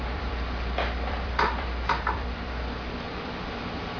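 A few short, sharp metallic clicks as a handheld tool and wire tap against the metal pins of a glass tube stem, over a steady low hum that drops away about three seconds in.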